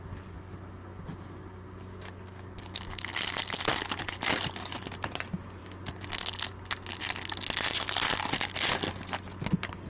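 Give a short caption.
A 2020 Panini Legacy Football hobby box being torn open and its foil card packs handled, crinkling and tearing in bursts of crackly rustling.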